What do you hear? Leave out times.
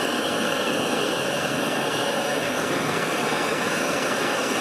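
Gas torch burning with a loud, steady hiss as its flame heats a rusty pulley hub on an engine crankshaft to free seized Allen set screws.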